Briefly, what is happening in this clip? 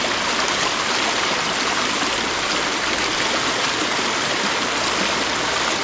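Flowing stream, a steady, unbroken rush of water.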